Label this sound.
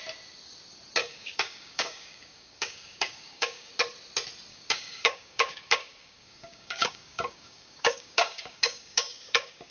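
hand tool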